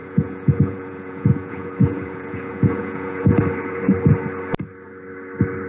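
Soft, irregular low thumps, about nine of them, over a faint steady electrical hum, with one sharp click about four and a half seconds in.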